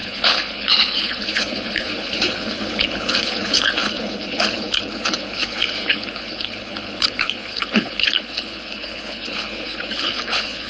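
Scattered sharp crackles and crunches over a low steady hiss, with one sharper crack about three and a half seconds in. They come from a campfire roasting a horse carcass on a spit and from soldiers gnawing the roast meat.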